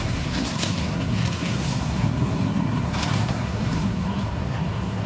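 Leaves and undergrowth rustling, with a few short crackles, as plants are pushed aside and handled, over a steady low hum.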